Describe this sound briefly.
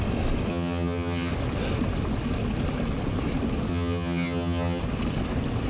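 Steady low rumble of a mountain bike rolling along a gravel track, with faint scattered ticks of stones and wind on the microphone.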